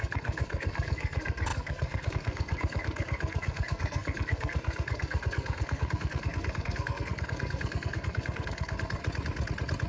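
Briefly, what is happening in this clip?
Small Kubota diesel engine running with a fast, even beat as a donkey engine, belt-driving a hard-to-start Amanco hit-and-miss engine to turn it over.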